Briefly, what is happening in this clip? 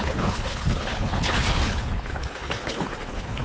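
Mountain bike riding fast down a rocky, muddy gravel trail: tyres crunching over stones and the bike rattling, with wind rumbling on the camera's microphone.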